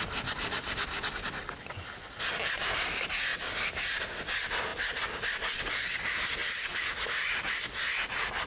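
Plastic in-channel vent visor rubbing against the rubber of a truck door's window channel as it is pressed in and slid along by hand, in quick repeated strokes. It is faint at first and grows louder and busier about two seconds in.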